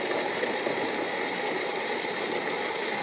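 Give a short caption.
Garden hose running water into a plastic bucket chicken waterer.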